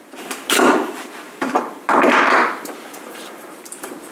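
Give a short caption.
Side cutters snipping component leads on a small circuit board, with a string of separate metallic clicks and clinks as the board and tools are handled.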